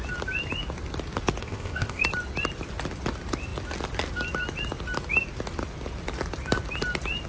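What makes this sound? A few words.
honeycreeper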